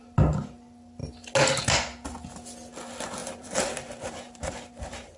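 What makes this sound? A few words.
spatula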